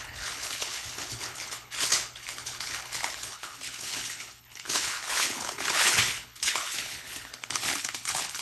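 Small plastic bags of diamond-painting drills crinkling as they are handled and sorted, in irregular bursts.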